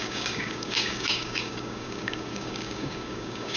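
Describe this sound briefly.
Sharp scissors snipping through raw pancreas tissue.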